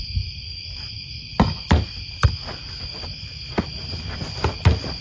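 A boardball rally: several sharp slaps and thuds as the ball is struck by hands and bounces off the board, the loudest about one and a half seconds in and near the end. Crickets chirp steadily underneath.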